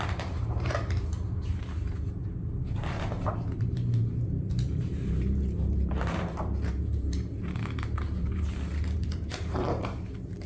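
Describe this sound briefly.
Pages of a large hardback photo book being turned one after another.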